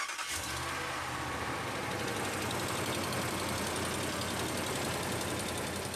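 A 2017 Ram 1500's 5.7 Hemi V8 cranks, catches about half a second in and runs at idle. It makes the well-known Hemi exhaust tick of an exhaust leak, here caused by a warped cast-iron exhaust manifold that has snapped a bolt.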